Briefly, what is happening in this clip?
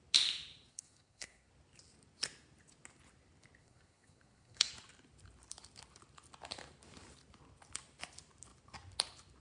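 A few sharp clicks from a small plastic slime container.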